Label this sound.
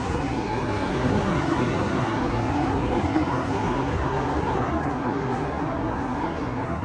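road traffic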